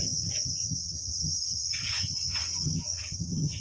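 A steady high-pitched buzzing drone with irregular low rumbling wind on the microphone, and a few faint distant voices.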